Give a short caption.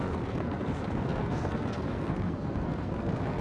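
Wind buffeting the microphone: a steady, loud low rumble that never lets up.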